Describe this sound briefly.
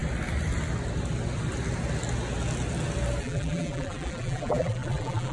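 Model trains running on a museum layout: a steady low rumble and hum.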